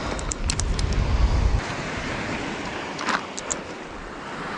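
Gusty coastal wind buffeting the microphone, heaviest for the first couple of seconds, over a steady wash of wind and surf. Scattered sharp clicks and rustles of tent gear being handled come in twice.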